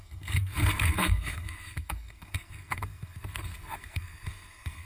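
Wind buffeting the microphone of a camera on a moving motorcycle: irregular thumps over a low rumble, heaviest in the first second and a half and easing off as the bike slows to a stop.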